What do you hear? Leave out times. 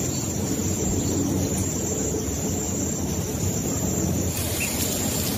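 Steady chirring of insects over a low outdoor hiss, with no clear bird calls.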